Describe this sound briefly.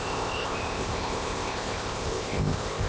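Steady rushing noise of road traffic, with a car driving past on the road beside the level crossing.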